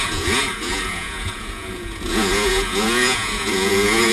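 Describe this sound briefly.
Dirt bike engine revving up and down over and over.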